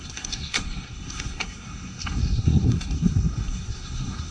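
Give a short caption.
Light clicks and taps of steel drum-brake hardware as brake shoes and springs are fitted by hand to the backing plate.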